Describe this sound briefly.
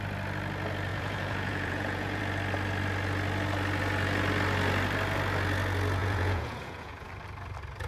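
Diesel engine of a 2001 JCB 520 telehandler running with a steady low hum as the machine is driven around.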